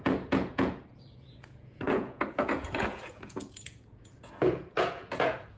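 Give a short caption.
Rubber mallet tapping a screwdriver against a wooden cabinet drawer to work loose badly fitted hardware.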